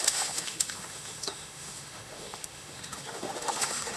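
Light splashing and sloshing of water as a hooked fish thrashes at the surface and is drawn into a landing net, picking up again near the end. Faint bird chirps in the middle.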